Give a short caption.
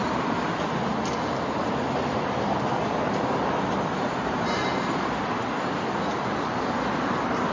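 Steady city road traffic noise from cars and buses passing on a busy avenue.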